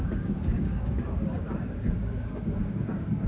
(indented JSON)
{
  "title": "Bundestag, Berlin, Deutschland - sound of demonstration",
  "date": "2018-12-01 15:50:00",
  "description": "Bundesplatz, near Bundestag, distand sounds of a demonstration about climate change and aginst brown coal, fossile fuel etc.\n(Sony PCM D50, Primo EM172)",
  "latitude": "52.52",
  "longitude": "13.37",
  "altitude": "35",
  "timezone": "GMT+1"
}